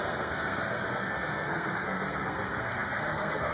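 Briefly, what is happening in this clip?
Model trains running on a layout: a steady rumble of wheels on track and electric motors, with a low hum.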